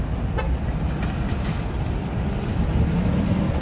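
Steady low vehicle rumble heard from inside a car with its window down, with a faint hum running through the second half.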